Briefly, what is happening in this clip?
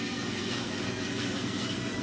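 Siemens Vectron locomotive's auxiliary last-mile diesel engine running steadily as the locomotive shunts slowly, a low engine drone with a thin high whine that rises slightly in pitch.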